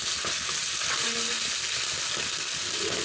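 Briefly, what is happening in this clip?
Masala-coated whole fish shallow-frying in hot oil in a wide pan.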